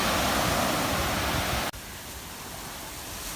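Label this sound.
ocean waves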